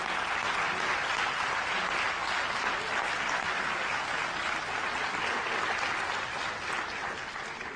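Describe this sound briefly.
Large audience applauding steadily.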